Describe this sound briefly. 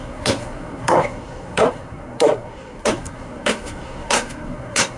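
Meat cleaver chopping a lamb carcass on a wooden cutting board.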